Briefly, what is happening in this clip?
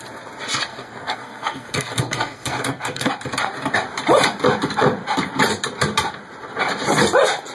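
Shih tzu whining and whimpering in short, repeated cries that bend up and down in pitch, with scattered sharp clicks between them.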